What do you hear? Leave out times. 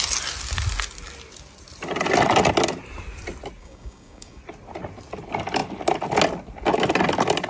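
Irregular clicking, rattling and scraping of small hard objects being handled, in scattered bursts.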